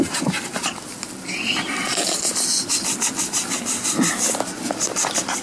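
Month-old Rat Terrier puppies playing and tugging at a stuffed toy in the grass: a few faint, short squeaks, then a stretch of crackly rustling and scratching from about halfway in.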